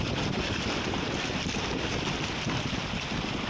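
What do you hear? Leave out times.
Wind buffeting the microphone in steady gusts, over water lapping and splashing around a small boat under way.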